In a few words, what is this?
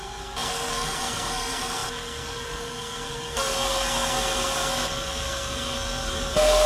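CPAP blower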